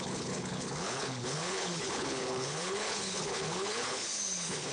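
Turbocharged Wankel rotary engine of a Mazda RX-8 drift car idling, then revved in about four quick blips, each one rising and falling in pitch.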